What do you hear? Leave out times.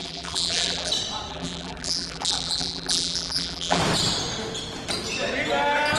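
A basketball bouncing on a hardwood gym floor, echoing in a large gym.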